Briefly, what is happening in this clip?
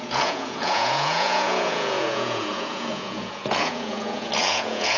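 1962 Opel Kapitän's straight-six engine revved hard again and again, its pitch rising and falling. Sharp bangs come from the exhaust, singly and in quick pairs, as the exhaust flamethrower fires.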